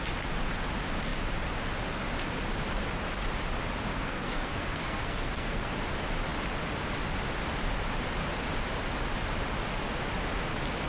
Willow River State Park - New Dam - Walking to Willow River Dam
Walking from the parking lot to the top of the New Willow River Dam and then walking down to the river